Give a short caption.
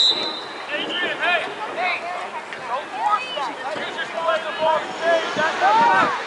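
Voices shouting across a soccer field, from players and spectators.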